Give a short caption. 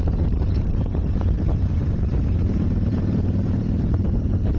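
A column of motorcycles riding at close range, their engines making a steady low drone, with wind buffeting the microphone.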